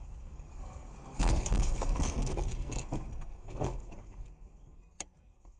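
Car crashing into a cement mixer truck that slides across a snowy road: steady road noise, then a sudden loud crash about one and a half seconds in, with a run of further crunching impacts over the next two and a half seconds that fade away, and two sharp clicks near the end.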